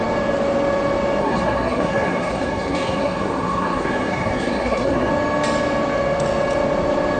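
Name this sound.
machinery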